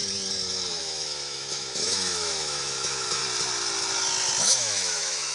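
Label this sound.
dirt bike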